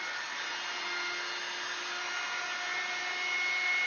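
Festool handheld router with a chamfer bit, cutting along the edge of a cherry tabletop, with an attached dust extractor running: a steady high motor whine over the rush of air, getting a little louder shortly before the end.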